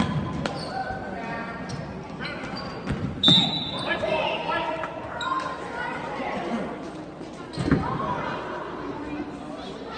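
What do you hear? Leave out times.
Basketball game in a gym: a basketball dribbling and bouncing on a hardwood court, with spectators and players talking and calling out in the echoing hall.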